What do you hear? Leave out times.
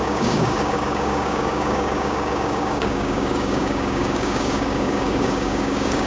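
Vehicle engine running steadily.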